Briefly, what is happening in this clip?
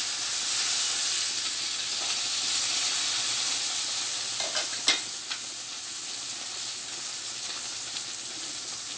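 Pork and chicken adobo in soy sauce and vinegar simmering in a wok over a gas flame, a steady sizzling hiss. A few sharp clicks cut through it.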